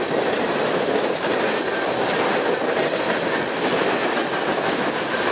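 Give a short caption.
Coal train hopper cars passing at speed, about 60 mph: a steady, loud rush and clatter of steel wheels on the rails.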